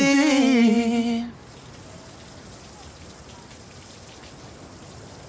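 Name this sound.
singing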